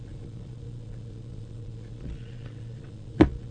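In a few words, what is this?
mains hum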